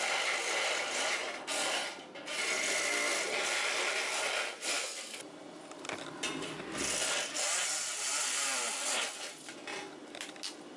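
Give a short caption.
Handheld electric sheet-metal shear cutting a curved line through flat steel sheet, running steadily with short pauses as it is guided along.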